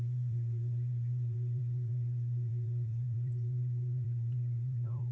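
Steady low electrical hum, one unchanging low tone with a faint higher one above it, with a brief faint rising sound near the end.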